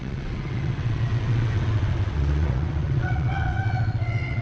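A rooster crows once, its call starting about three seconds in and lasting a little over a second, over a loud low rumble that swells through the first half.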